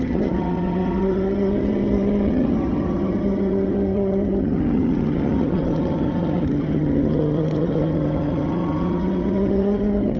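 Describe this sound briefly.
Honda CBR600RR inline-four engine heard onboard at riding speed, its pitch rising and falling with the throttle through the bends.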